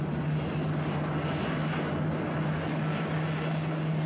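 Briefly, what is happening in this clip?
Twin-engine propeller aircraft passing low and close, its engines and propellers running loud and steady.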